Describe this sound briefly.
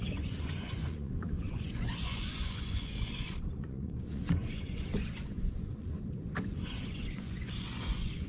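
Sea water sloshing and splashing against a kayak's hull in three swelling washes, over a steady low rumble.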